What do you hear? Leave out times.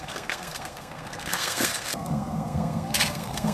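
Aluminium foil crinkling and rustling as sweet potatoes are wrapped.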